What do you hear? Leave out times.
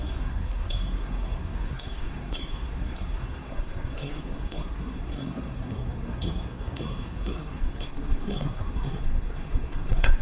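Small wind chimes tinkling in irregular clusters of high, bright notes over a steady low rumble.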